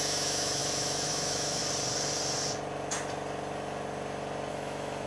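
Pneumatic screen-printing machine for bags running a print stroke: compressed air hisses loudly as the squeegee carriage travels across the screen, then cuts off about two and a half seconds in, followed by a short click. A steady machine hum runs underneath.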